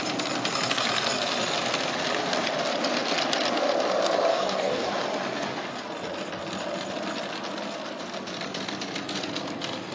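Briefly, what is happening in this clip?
G-scale garden-railway train, a battery-powered Salem loco hauling LGB wagons, running over the track with a steady rattle of wheels on rail.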